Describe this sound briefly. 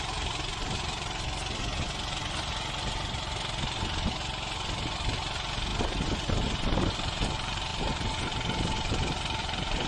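Small engine of a riding rice transplanter running steadily as the machine plants, with irregular knocks and clacks throughout.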